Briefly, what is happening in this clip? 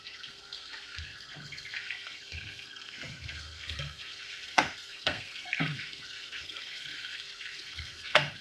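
Panko-coated eggplant sticks frying in hot oil in a wok.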